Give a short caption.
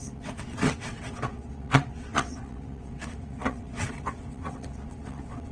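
Ladyfinger biscuits being set down one by one in a stainless steel pan: scattered light taps and knocks on the metal and against each other, over a steady low hum.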